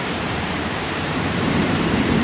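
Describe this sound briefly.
Thunderstorm downpour: heavy rain pouring steadily in gusty wind.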